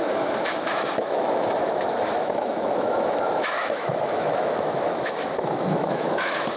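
Soft tennis rally: sharp pops of rackets striking the rubber ball, about every second or so, over steady background noise.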